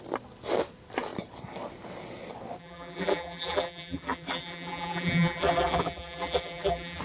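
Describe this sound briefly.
Someone eating hot soup: scattered spoon clicks and scrapes against the bowl, with sips and chewing.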